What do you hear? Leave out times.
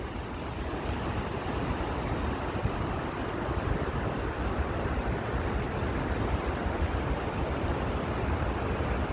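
River water rushing over a low concrete weir and small stone cascades, a steady full rushing noise.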